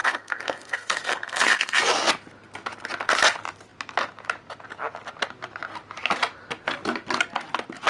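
Clear plastic blister packaging and cardboard box of a die-cast toy car being opened by hand: a dense run of short crinkling crackles, with louder tearing bursts about one and a half seconds in and just before three and a half seconds in.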